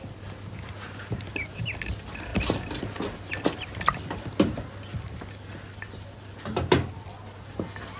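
Newly hatched ducklings moving about and pecking, making scattered soft taps and a few faint short peeps, over a low steady hum.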